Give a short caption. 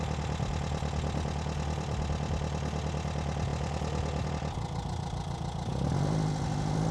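Air-cooled VW Beetle flat-four engine idling while its ignition timing and carburetor idle are being set on a newly fitted SVDA distributor.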